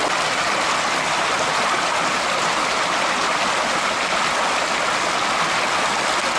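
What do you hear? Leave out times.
Shallow rocky stream running over stones, a steady rush of water.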